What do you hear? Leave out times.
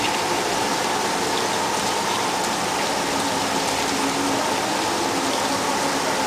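A high-speed CNC drilling center feeding a 24 mm HSS twist drill at 265 rpm down through a 64 mm stack of four plates, with coolant jets spraying at the cut. It makes a steady rushing hiss of coolant and cutting, with a steady machine tone under it.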